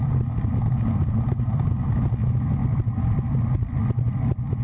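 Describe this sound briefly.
Loud, steady wind rumble buffeting a GoPro's microphone on a racing bicycle moving at speed, mixed with hiss from the tyres on the road.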